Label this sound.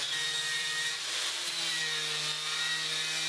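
angle grinder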